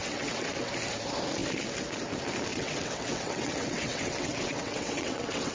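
Vacuum cleaner running with its hose nozzle over a pile of confetti, sequins and paper scraps on carpet, a steady suction noise with a faint motor tone. Small pieces rattle and click as they are sucked up.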